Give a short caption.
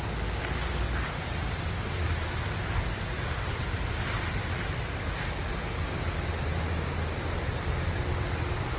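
An insect chirping in a fast, even, high-pitched pulse.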